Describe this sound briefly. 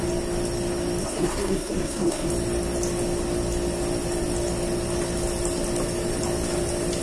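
Brine-soaked tempe slices deep-frying in hot oil in a stainless steel pot.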